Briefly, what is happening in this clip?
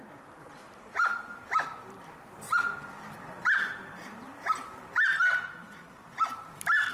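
A guard dog barking steadily at a man hidden in a wooden blind, in a bark-and-hold guarding exercise.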